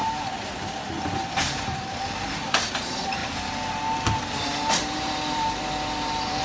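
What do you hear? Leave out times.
Volvo side-loader garbage truck running, getting louder as it pulls up.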